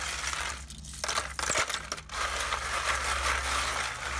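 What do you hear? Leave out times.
Many coins clinking and scraping together as a hand stirs them in a plastic basin of water, with water splashing. The clatter is dense and continuous.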